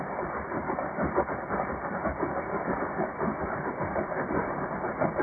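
Greenworks 80V battery-electric chainsaw milling a large log lengthwise, its chain chattering steadily through the wood. The sound is muffled, with no high end.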